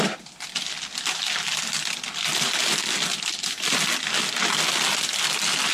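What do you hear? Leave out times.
Thin clear plastic packaging bags crinkling and rustling as wrapped parts are handled and unwrapped.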